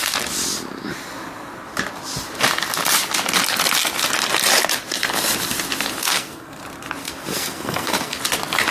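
White paper mailing envelope being pulled and torn open by hand: irregular crinkling, crackling and tearing of paper, busiest from about two seconds in.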